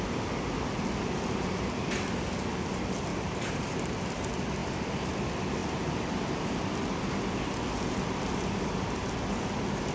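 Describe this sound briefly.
Steady low rumble with a faint hum, the background noise of a large railway station hall.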